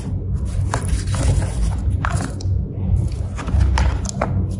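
A metal scraper tool scraping and knocking hardened slag out of a graphite exothermic-welding mould, heard as a series of short, sharp clicks and scrapes.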